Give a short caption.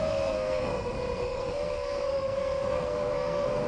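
Quadcopter's four RMRC Blue Series 2600 kV brushless motors and propellers whining steadily in flight, picked up by the onboard camera, over a low rushing noise.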